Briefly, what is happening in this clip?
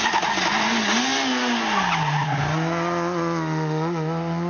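Rally car taking a hairpin.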